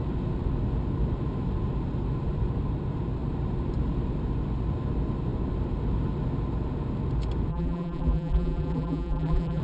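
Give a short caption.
Steady road noise inside the cabin of a 2012 Subaru Impreza driving at highway speed, the car fitted with sound-deadening material; the cabin level reads about 76 dB on a phone meter.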